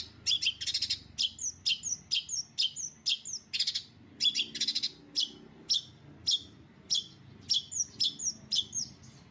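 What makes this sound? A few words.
songbird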